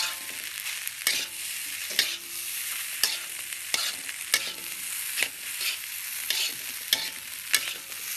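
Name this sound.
stir-frying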